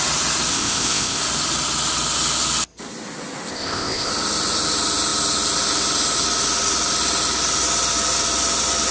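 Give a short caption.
Airbrush hissing steadily as it sprays primer onto a plastic scale model, run at about 2 bar (25 psi), with the steady hum of its compressor underneath.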